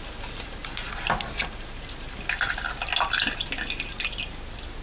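A slotted spoon scraping and tapping in a saucepan as cooked, wet onion and apricot pieces are scooped out, with faint wet drips. The sounds come as scattered light clicks, with a busier run of scrapes and taps about two and a half to three and a half seconds in.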